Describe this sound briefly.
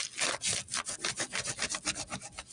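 Crayon rubbed hard back and forth across paper laid over crumpled tin foil.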